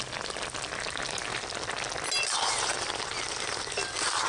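Jujubes boiling in jaggery syrup in an open wok over a wood fire: a steady bubbling hiss with small pops and ticks, and one clear clink about halfway in.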